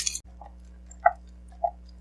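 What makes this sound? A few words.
pouring liquid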